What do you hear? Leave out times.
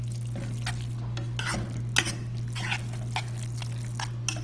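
A spoon stirring and scraping creamy rice around a pan: irregular scrapes and light knocks against the pan, over a steady low hum.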